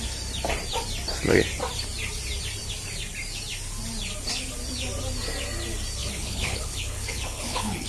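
Chickens clucking in a yard amid a steady run of quick, high chirps that fall in pitch.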